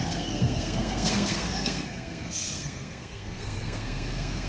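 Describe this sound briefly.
Peterbilt 320 garbage truck with an Amrep Octo side-loader body.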